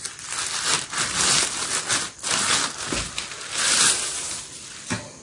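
Packaging crinkling and rustling in uneven bursts as a portable Bluetooth speaker is unwrapped, with some tearing.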